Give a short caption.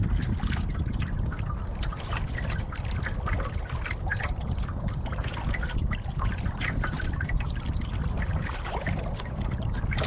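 Small choppy waves lapping and trickling against a moving canoe, with many small irregular splashes over a steady low rumble.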